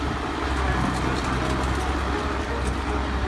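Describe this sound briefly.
Hooves of a team of draft horses stepping on a packed snowy road as they pull a semi-truck tractor on a chain, with irregular soft ticks over a steady low rumble.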